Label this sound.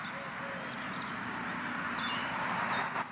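bird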